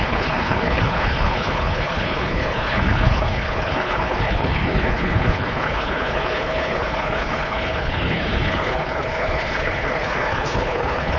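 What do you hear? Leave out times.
Jet airliner engines running: a steady roar with a steady high whine over it.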